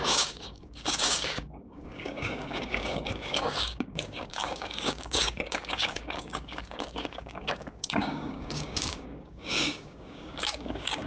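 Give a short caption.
Close-miked eating: a person biting into and chewing pizza, with crunching from the crust and wet, sticky mouth sounds from the cheese.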